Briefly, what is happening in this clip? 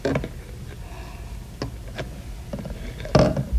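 Rubber balloons being stretched over the necks of clear plastic bottles: scattered short clicks, snaps and crinkles of handled plastic and rubber.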